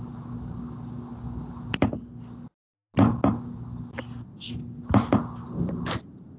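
Scattered knocks, taps and rustles of someone moving and handling things near a computer microphone on a video call, over a faint steady electrical hum; the sound cuts out completely for moments in between.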